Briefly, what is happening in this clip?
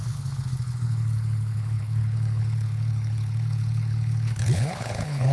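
Porsche 991.2 GT3's 4.0-litre flat-six, fitted with Dundon long-tube headers and a "Loud" centre muffler with the exhaust valves held open, idling loudly and steadily.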